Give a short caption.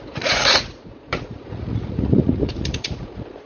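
A Makita M8700 rotary hammer drill being handled on a workbench with gloved hands, its motor not running. There are low knocks and rubbing as it is turned and shifted, and about four short scraping hisses as it slides or rubs against the bench.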